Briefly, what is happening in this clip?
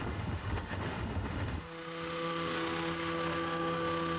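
Outboard motor of a boat running steadily at towing speed, with wind buffeting the microphone and water rushing in the wake.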